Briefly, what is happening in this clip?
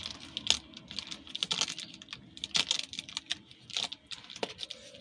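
A cat's claws scratching and picking at a cardboard box: a run of irregular scratches, taps and small crinkles.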